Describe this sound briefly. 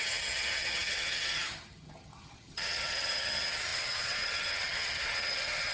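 Electric pet hair clippers buzzing steadily as they shave a cat's coat.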